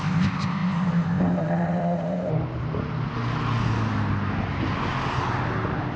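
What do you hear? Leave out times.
Several modified road cars driving past one after another on a race circuit's straight, their engines rising and falling in pitch as each goes by.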